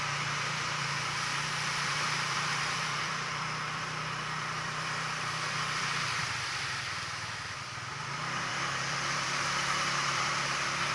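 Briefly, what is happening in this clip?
A small engine running steadily under way.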